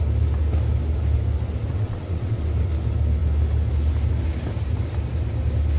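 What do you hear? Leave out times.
Steady low rumble of wind buffeting the phone's microphone while snow falls.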